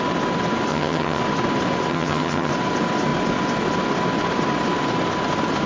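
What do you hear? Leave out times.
Helicopter in flight heard from inside the cabin.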